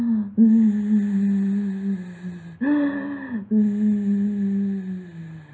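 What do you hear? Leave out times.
A woman's voice acting out snoring with long buzzing 'zzzz' sounds, three of them, each separated by a shorter voiced sound that rises and falls in pitch.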